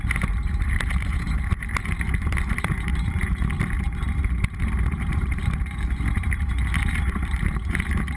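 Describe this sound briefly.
Mountain bike rolling over a gravel dirt trail, heard through an action camera's microphone as a loud, steady rumble with wind buffeting. Frequent small knocks and rattles come from the bumps.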